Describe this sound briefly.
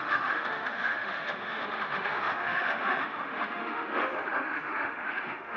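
Canadair NF-5 jets flying past overhead in a formation display, a loud, steady jet-engine rush.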